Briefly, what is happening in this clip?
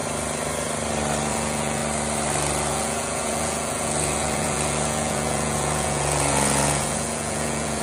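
Intimidator stump grinder's engine running steadily while its cutter wheel grinds a tree stump.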